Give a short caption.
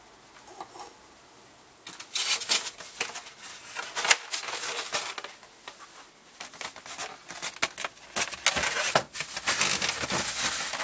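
Kitchen dishes and cutlery being handled, clinking and knocking in several bursts of clatter with short pauses between.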